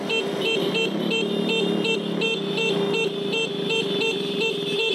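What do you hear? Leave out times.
Vehicle horn honking over moving motorcycle and car traffic in a convoy.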